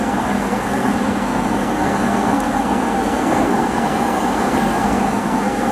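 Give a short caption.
Sobu Line electric commuter train heard from inside the carriage, running at speed past another train on the next track.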